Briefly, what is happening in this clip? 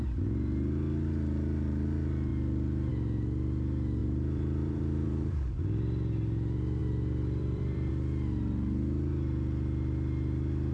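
Can-Am Renegade 1000 ATV's V-twin engine running under load on a trail, revving up and down as the throttle is opened and let off.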